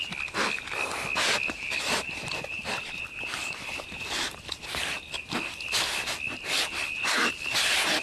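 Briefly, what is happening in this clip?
Young Tasmanian devil feeding on a roadkill carcass.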